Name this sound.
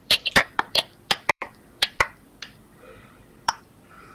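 clicks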